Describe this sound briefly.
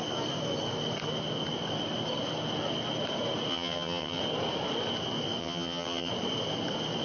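Evening insect chorus of crickets: a steady high trill.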